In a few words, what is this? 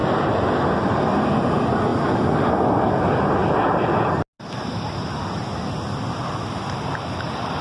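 surf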